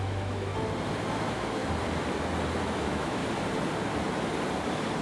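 Glacial meltwater river rushing with a steady, loud roar of fast, turbulent water.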